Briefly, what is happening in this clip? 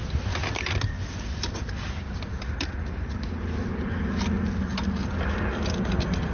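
Scattered light clicks and taps of a metal licence plate and frame being handled and fitted against a car's front plate bracket, over a steady low background rumble.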